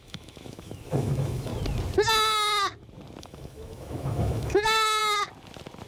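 Goat kid bleating loudly twice, about two and a half seconds apart. Each call lasts about two-thirds of a second on one steady pitch, and the tail of an earlier bleat is heard at the very start. A low rumbling noise fills the gaps between the calls.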